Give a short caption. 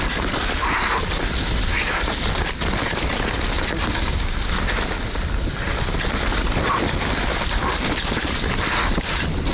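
Steady wind rumble on the microphone over the tyre noise of an enduro mountain bike riding fast down a dirt trail strewn with dead leaves.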